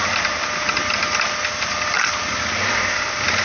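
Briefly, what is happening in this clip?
Yamaha Super Ténéré XT1200's parallel-twin engine running at low speed as the bike rides over a rough, sandy dirt trail.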